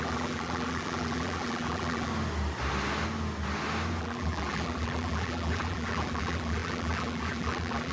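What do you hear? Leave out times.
Fiat 640 tractor's diesel engine running at a steady idle.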